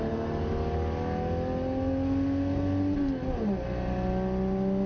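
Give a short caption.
Holden HQ race car's six-cylinder engine heard from on board under hard acceleration.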